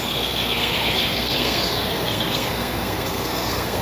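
Outdoor forest ambience: a steady background hiss, with a faint bird singing a short run of high notes in the first half.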